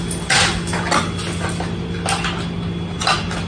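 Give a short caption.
Plastic clicks and knocks from handling an airsoft electric rifle while its battery is pushed into place.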